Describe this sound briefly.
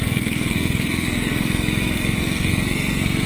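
1956 Moto Guzzi Falcone's single-cylinder engine running steadily while riding.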